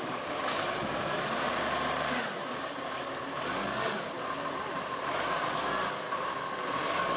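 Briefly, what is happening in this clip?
Side-loading garbage truck's diesel engine running as the truck drives slowly up the street and pulls in to the kerb.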